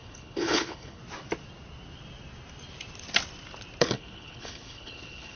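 Gloved hands working damp sand over a mold: a few soft scuffs and pats, one a sharp tick about three and a half seconds in.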